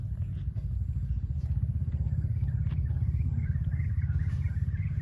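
Steady low rumble of a motor vehicle's engine running, with faint high chirps over it in the second half.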